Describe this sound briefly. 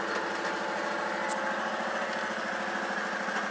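Truck engine heard from inside the cab while driving on a sandy dirt road, its pitch rising and falling as the revs change, with scattered clicks and rattles.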